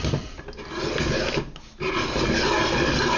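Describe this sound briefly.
Caran d'Ache hand-crank pencil sharpening machine cutting the wood of a Faber-Castell pastel pencil.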